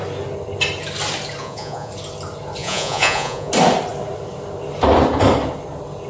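Kitchen clatter of metal pots and cooking utensils: scattered clinks and knocks as the cook works at the stove, with two louder knocks close together about three-quarters of the way through.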